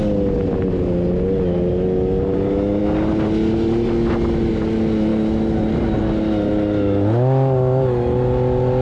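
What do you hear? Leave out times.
A sand buggy's engine heard from the cockpit while driving over dunes, its note holding and wavering with the throttle.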